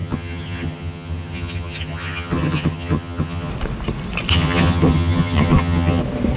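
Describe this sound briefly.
Scattered small knocks and low thumps from an angler moving about and handling gear in a kayak on the water.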